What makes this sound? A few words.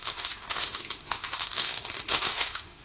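plastic wrapping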